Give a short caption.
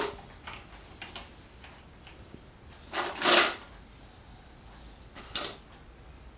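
Plastic magnetic letters clicking and clattering against a metal door as a child moves them.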